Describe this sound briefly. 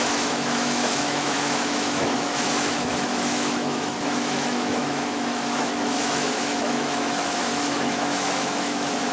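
Four-stroke outboard motor of a small open boat running steadily under way, its drone holding several steady tones. Over it, water rushes along the hull and wind gusts on the microphone.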